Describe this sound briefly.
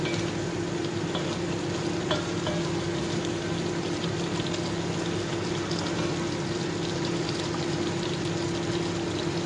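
Chicken pieces simmering and sizzling in sauce in a wok over a gas flame, a steady bubbling hiss.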